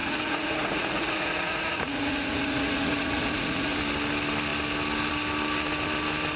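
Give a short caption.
Legends race car's Yamaha motorcycle engine running hard at high revs, heard from inside the cockpit.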